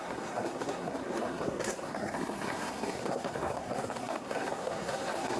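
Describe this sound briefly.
Skateboard wheels rolling on concrete pavement with a steady rumble, broken by repeated sharp clacks of the board: tail pops, landings and hits on ledges.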